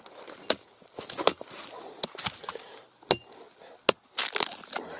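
BeaverCraft AX6 hatchet chopping into an old stump: several sharp wooden chops, about one a second.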